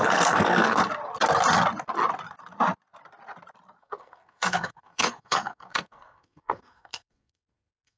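Beyblade Burst spinning tops (Wonder Valtryek and Spiral Treptune) whirring and grinding against each other and the plastic stadium floor, a loud rattling noise that cuts down about a second in, flares once more briefly and dies away by about three seconds as the battle ends. Then about six sharp separate clicks.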